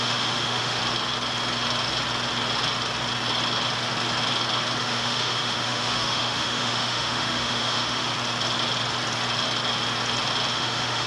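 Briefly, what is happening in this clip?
Film projector running: a steady mechanical whir with a low hum and a high whine, unchanging throughout.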